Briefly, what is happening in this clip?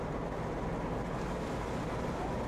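Steady rush of water and wind on the microphone.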